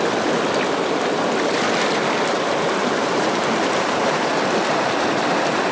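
Swift river rapids rushing over shallow rocks, a steady even rush of water.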